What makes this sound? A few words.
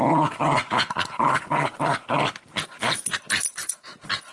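dog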